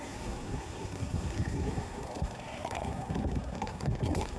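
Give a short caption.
Bicycle being ridden along a street.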